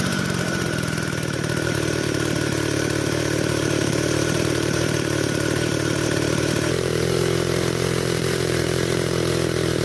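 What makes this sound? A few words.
chainsaw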